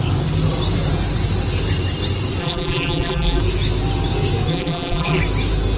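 Small birds chirping in short, repeated high notes over a steady low rumble of outdoor background noise.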